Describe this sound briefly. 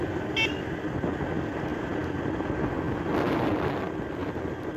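Steady engine, road and wind noise of a small motor vehicle riding along a road.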